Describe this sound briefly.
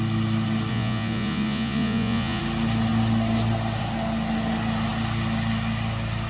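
Stand-on zero-turn mower's engine running at a steady throttle while mowing, a constant hum that swells and eases slightly without changing pitch.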